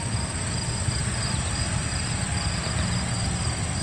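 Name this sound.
jet airliner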